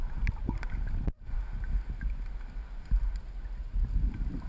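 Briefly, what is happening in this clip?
Muffled underwater water noise picked up by a submerged camera.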